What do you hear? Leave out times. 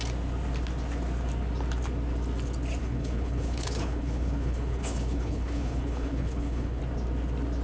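A steady low motor hum, like an engine running, with scattered crinkles and clicks of a plastic cat-food bag as cats dig into it and eat.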